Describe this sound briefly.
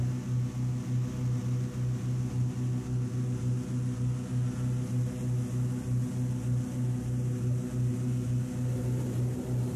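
Hot-air balloon inflation: petrol-engine inflator fans run with a steady low hum under the hiss of propane burners firing into the balloon envelopes.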